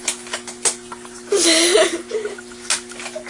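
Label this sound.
clapping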